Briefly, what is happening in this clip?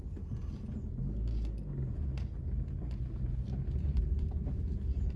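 A car driving on a rough, patched road, heard from inside the cabin: steady engine and tyre rumble, with scattered light knocks and rattles as it goes over the uneven surface.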